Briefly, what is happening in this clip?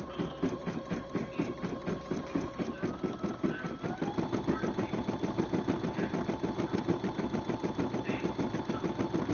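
Brother embroidery machine stitching out a design: a rapid, even chatter of needle strokes over the motor's whine, which shifts to a new pitch a couple of times.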